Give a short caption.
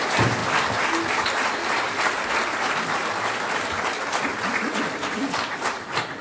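Audience applauding in a hall, in two rounds.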